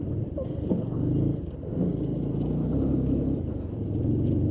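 A 220 cc motorcycle's engine running steadily while the bike is ridden over a loose dirt and gravel track strewn with dry leaves, with faint scattered crackles from the loose surface.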